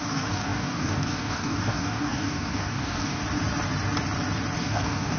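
Kailan (Chinese broccoli) and beef stir-frying in a nonstick frying pan over high heat, the small amount of added water and sauce sizzling and bubbling with a steady hiss.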